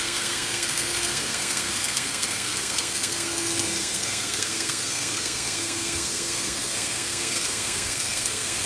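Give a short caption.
KATO N-gauge 115 series model train running on the layout track: a steady whirring rattle of the motor and wheels on the rails.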